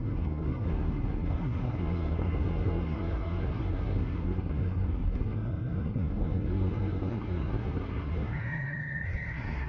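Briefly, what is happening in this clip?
Go-kart engine running hard at racing speed, heard from the driver's seat amid heavy road and wind rush, its pitch rising and falling with the throttle.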